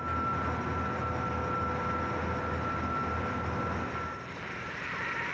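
Ford pickup truck's engine running as it tows a jet engine on a wheeled transport trailer, a low rumble with a steady high whine over it.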